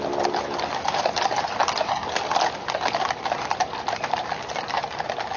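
Horses' hooves clip-clopping on a tarmac road: many mounted cavalry horses at a walk, the dense, uneven strikes growing louder about half a second in.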